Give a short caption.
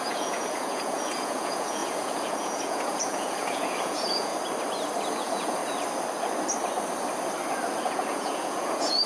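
Outdoor morning ambience: a steady background hum with a constant high insect drone, over which small birds give scattered short chirps.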